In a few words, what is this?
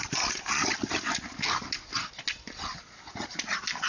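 dog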